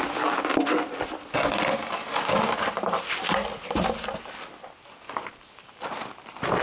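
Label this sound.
barrel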